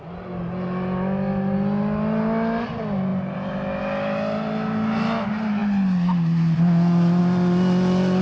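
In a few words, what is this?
rally car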